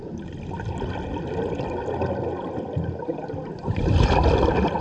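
A scuba diver's regulator breathing, heard underwater: exhaled air bubbles out of the regulator, loudest from about four seconds in, over a steady watery rumble.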